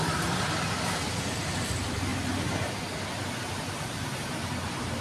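Fuel poured from a plastic jug through a funnel into a motorcycle's fuel tank, a steady rushing splash.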